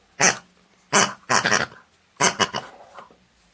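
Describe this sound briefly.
A quick string of short pig-style grunts and squeals, coming in bursts with short gaps, voicing the toy pig characters.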